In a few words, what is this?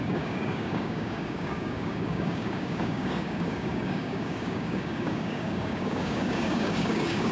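freight train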